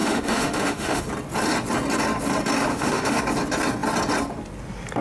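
A brush scrubbing the air fryer's heating element in repeated short, scratchy strokes, which stop about four seconds in; two clicks follow near the end.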